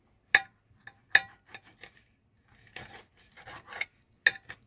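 Steel knife and fork clinking and scraping on an enamelware plate as a steak is cut: three sharp clinks, with a stretch of sawing and scraping in the middle.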